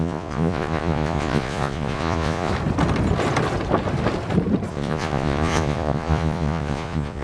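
Wind buffeting the microphone aboard a sailboat under sail: a loud, steady, rumbling rush with short gusty blasts, over the sound of the boat moving through the water.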